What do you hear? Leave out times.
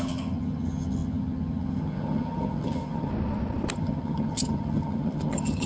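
Workshop sounds.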